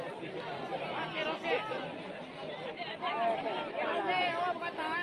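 Chatter of a large outdoor crowd: many voices talking over one another at once, with no one voice standing out.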